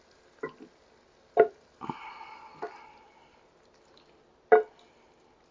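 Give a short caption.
A wooden spoon scraping cooked rice out of a skillet into a ceramic bowl: short scrapes and shuffles of food sliding out, with about five sharp knocks as the spoon and pan hit the bowl.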